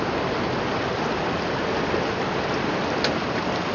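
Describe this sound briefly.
Steady rushing water and wind noise aboard a motor boat under way on a river.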